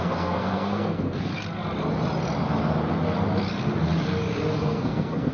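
Dakar rally truck's diesel engine running under load as it drives over a mound on a dirt track, its pitch rising and falling.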